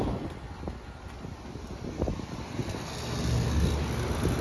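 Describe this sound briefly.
Footsteps and handling knocks over wind and outdoor noise.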